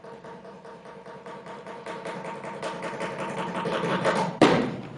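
Many feet stamping fast and evenly on a stage floor, growing louder and louder, then one loud stamp together near the end. A faint steady hum runs beneath.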